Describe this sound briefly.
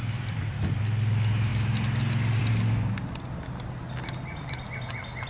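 A motor vehicle going past.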